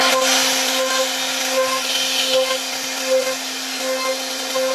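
CNC router spindle running with a steady whine as its bit carves a pattern into a wooden panel. A higher cutting tone swells and fades about every three-quarters of a second as the cutter moves through the wood.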